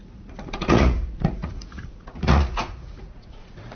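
A room door being opened and shut: two loud thumps about a second and a half apart, with lighter clicks of the latch and handle between them.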